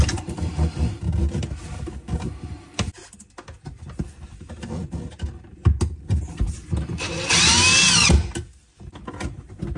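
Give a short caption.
Hilti cordless drill-driver driving screws.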